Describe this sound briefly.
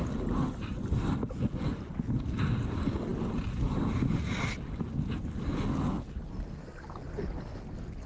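A kayak being paddled, with strokes and drips of the double-bladed paddle over a heavy, gusting rumble of wind on the camera's microphone.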